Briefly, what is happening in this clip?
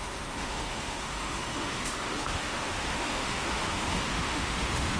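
Model railway trains running on the layout: a steady rolling hiss of wheels on track.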